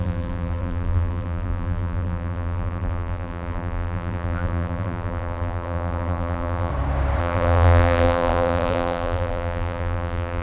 essen, berne street, traffic
Another recording of the traffic at Berbe Street. Here traffic coming out if the tunnel meeting traffic coming from a second lane with interesting texture on the street surface.
Projekt - Klangpromenade Essen - topographic field recordings and social ambiences
Germany, 8 June, 21:58